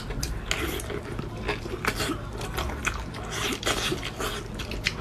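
Close-up eating sounds from a braised trotter being torn apart by hand and gnawed: wet, sticky smacks and clicks coming irregularly several times a second.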